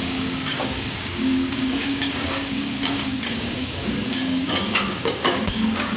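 Metal teppanyaki spatulas clacking and scraping on a hot steel griddle as the chef chops and scoops food, with the food sizzling steadily underneath. The strikes come irregularly, several to the second at times.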